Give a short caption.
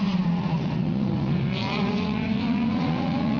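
Several racing cars' engines revving past, their pitch rising and falling and overlapping as they brake and accelerate.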